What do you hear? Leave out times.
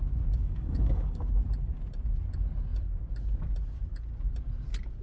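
Volkswagen Saveiro pickup heard from inside the cabin.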